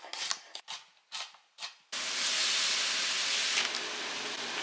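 A chef's knife chopping a red onion on a cutting board, a quick run of separate chops, about four a second. About two seconds in, this gives way abruptly to a steady hiss.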